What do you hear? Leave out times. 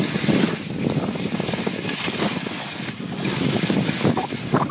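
Wind rushing over the phone's microphone while skiing, mixed with skis hissing and scraping over packed snow.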